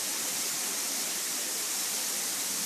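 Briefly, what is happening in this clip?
Heavy rain pouring down, a steady dense hiss with no breaks.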